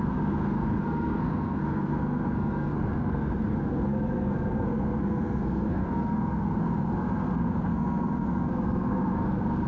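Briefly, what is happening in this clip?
Yamaha MT-07's 689 cc parallel-twin engine running at a steady cruise, a constant drone whose pitch holds nearly level with only slight shifts in speed.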